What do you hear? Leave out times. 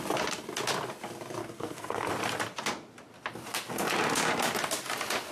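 Heavy appliance-grade silver contact paper being peeled off a dishwasher door, the stiff vinyl sheet crinkling and crackling in irregular bursts as it pulls away and creases.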